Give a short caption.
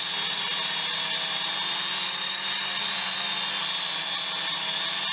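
Hexacopter's six electric motors and propellers running steadily in flight, heard from on board the craft: a constant high whine over a steady hum.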